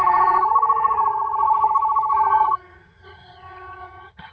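Mouth imitation of a Tokyu 8500 series train at a station. A loud, fast-pulsing two-tone ringing sounds over a sustained hummed tone and cuts off abruptly a little under three seconds in. The hum carries on alone, with a few short vocal glides near the end.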